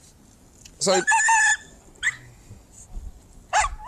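Nervous miniature schnauzer barking: a sharp bark about a second in runs into a drawn-out high yelp, followed by two shorter barks, one near the middle and one just before the end.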